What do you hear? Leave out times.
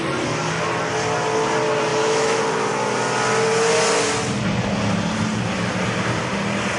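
Stock car engines racing on a dirt oval, several cars revving and running flat out together.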